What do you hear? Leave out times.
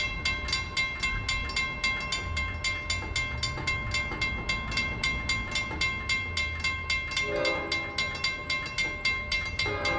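Railroad crossing warning bell ringing in a fast, even rhythm while the gates are down.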